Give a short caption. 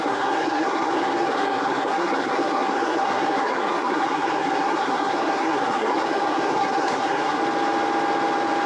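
Tractor engine idling steadily, with a constant whining tone over it.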